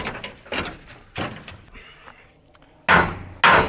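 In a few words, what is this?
metal sheet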